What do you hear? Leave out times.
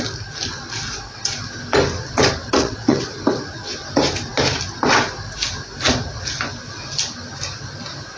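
Wooden spatula stirring a pot of leafy vegetable soup, tapping and knocking against the metal pot in irregular clicks.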